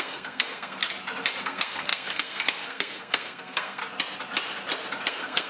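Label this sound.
power hammer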